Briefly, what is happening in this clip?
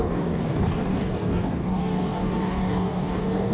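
Aprilia RSV4 RF's V4 engine pulling through the gears. Its pitch climbs.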